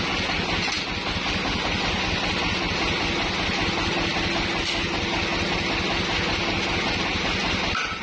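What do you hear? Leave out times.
Band sawmill's engine running steadily.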